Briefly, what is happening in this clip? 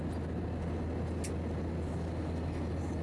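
Airbus A321 jet engines and airflow heard inside the passenger cabin beside the wing during the climb after takeoff: a loud, steady rushing noise with a constant low hum underneath.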